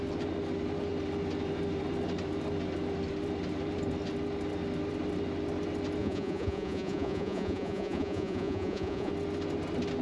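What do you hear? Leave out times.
Front-mounted snowblower and the machine's engine running steadily under load while throwing snow, heard from inside the cab: a continuous even drone with a held steady tone.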